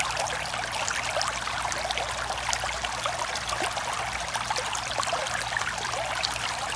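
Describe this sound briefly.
Aquarium aeration bubbling: a steady stream of air bubbles rising through the tank water and popping at the surface, with a constant trickling and fine crackle. A low steady hum runs underneath.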